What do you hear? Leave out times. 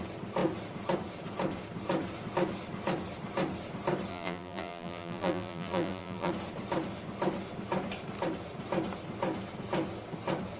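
UV pen printer printing.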